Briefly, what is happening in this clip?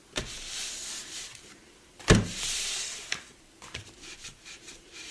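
Paper and cardstock being handled on a craft mat: scattered light rustles and taps.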